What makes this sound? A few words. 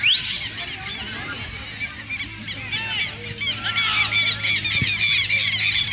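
birds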